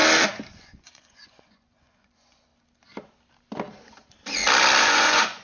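Makita 18V cordless impact driver running in two bursts of about a second each, driving screws through the side of an upper cabinet to join it to the one clamped beside it. A couple of short knocks fall between the bursts.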